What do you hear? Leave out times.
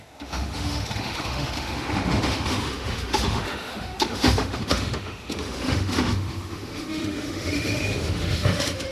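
Natural-gas automated side-loader garbage truck working its lifting arm: the engine runs steadily under the hydraulics while the arm grips, lifts and dumps a trash cart, with repeated clanks and knocks.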